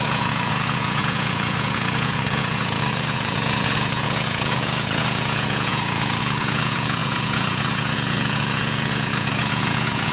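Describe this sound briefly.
7 hp mini power tiller's air-cooled petrol engine running steadily under load as its rotary tines churn through hard, stony soil.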